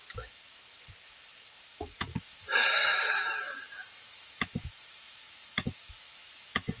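A few faint, scattered clicks and a breathy hiss lasting about a second, then the sound cuts to dead silence near the end.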